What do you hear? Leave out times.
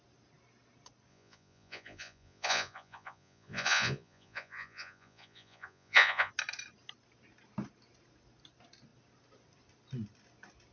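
Small plastic parts of a TrackMaster toy train wagon clicking and clattering as they are handled and pulled apart.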